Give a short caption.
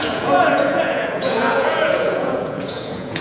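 A basketball bouncing on a hardwood gym floor during live play, with voices calling out across the court throughout.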